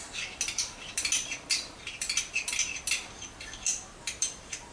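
Metal spoon clinking and tapping against the plastic blender jar and a small ramekin as mustard is spooned and knocked off into the jar: a quick, irregular run of light, ringing clicks.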